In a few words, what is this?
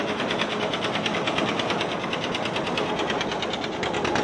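diesel locomotive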